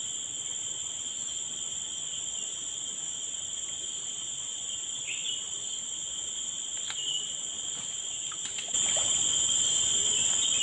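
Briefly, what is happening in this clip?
Steady chorus of forest insects, a continuous high-pitched ringing at two or three fixed pitches.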